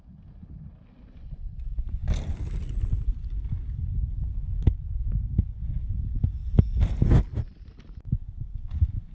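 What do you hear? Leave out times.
Mountain bikes riding through dirt jumps, tyres rolling on packed dirt with several sharp knocks from landings, under a heavy low rumble.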